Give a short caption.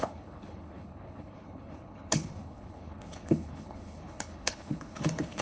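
Irregular light clicks and taps from handling a MacBook Pro.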